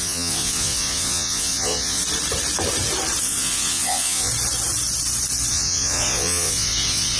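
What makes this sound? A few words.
frying pan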